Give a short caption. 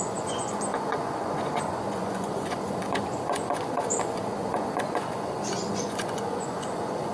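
Blue tit pecking at the wooden entrance hole of a nest box.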